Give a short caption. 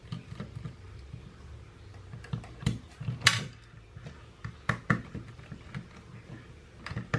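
Small scattered clicks and taps as a handheld two-way radio is handled and unscrewed with a small screwdriver, the metal tip scraping and clicking on the screws and plastic casing.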